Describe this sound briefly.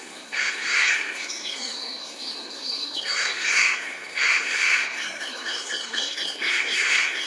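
Birds chirping and calling: strings of short, quick high notes.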